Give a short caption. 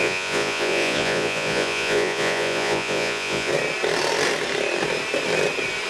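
Electric hand mixer running steadily, its beaters whipping thick mashed potatoes with shredded cheddar in a stainless steel bowl. The motor gives a constant whine under the churning of the mash.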